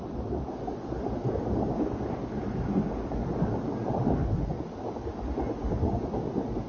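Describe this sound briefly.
Water bubbling and churning inside a flooded diver lock-out chamber: a dense, low rushing noise that carries on without a break.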